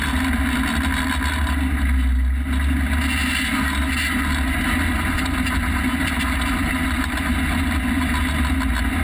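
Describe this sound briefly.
Polaris RZR side-by-side running steadily while driving, its engine drone mixed with a constant loud rushing noise that does not let up.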